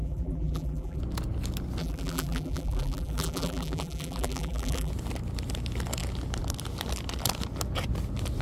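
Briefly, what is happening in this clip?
The ship's machinery runs with a steady low hum, while a snack packet crinkles and crackles in someone's hands.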